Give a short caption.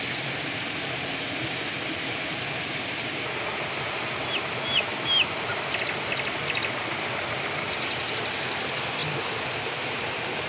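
Outdoor ambience: small birds giving short chirps and whistles, with a few rapid buzzy trills, over a steady rushing hiss.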